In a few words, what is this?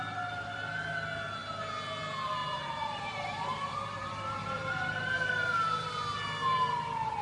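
fire truck siren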